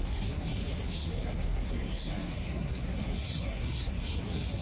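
Short, high chirps of a small bird, repeated every half second to a second, over a steady low background rumble.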